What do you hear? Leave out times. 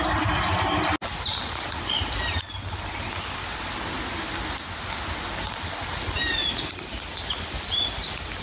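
Steady outdoor hiss with a low rumble, and birds chirping faintly in the background.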